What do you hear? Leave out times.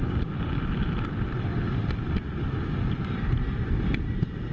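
Steady rumble and clatter of O-gauge three-rail model train wheels and motors running on track, heard close up from a camera riding along on the train.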